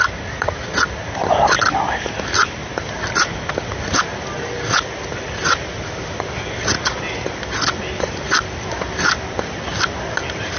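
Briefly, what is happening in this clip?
Knife whittling wood.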